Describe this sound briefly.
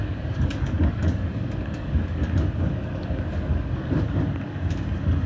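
Vityaz-M (71-931M) low-floor tram running along its track, heard from the driver's cab: a steady rumble of wheels on rails with scattered clicks.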